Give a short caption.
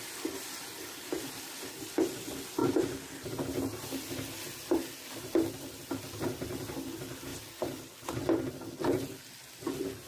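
Saag (mustard-green purée) sizzling in hot oil and masala in a pot as a wooden spoon stirs it, with irregular knocks of the spoon against the pot.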